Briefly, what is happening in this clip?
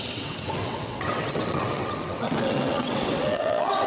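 Badminton rally: repeated sharp racket strikes on the shuttlecock, with people's voices talking throughout, all echoing in a large hall.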